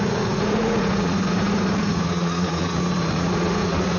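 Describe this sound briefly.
The X550 quadcopter's four Turnigy D2830 1000KV brushless motors and propellers in flight, heard from the onboard camera as a steady buzzing hum.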